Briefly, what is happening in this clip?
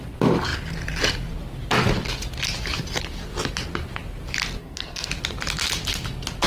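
Thin plastic toy wrappers and surprise-egg capsules being handled and opened: spells of tearing and crinkling plastic.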